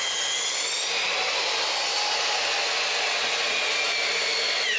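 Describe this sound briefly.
Compound miter saw running at full speed with a steady high whine as it cuts a wooden board.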